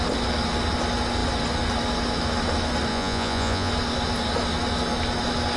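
Electric fan running: a steady hiss with a low hum.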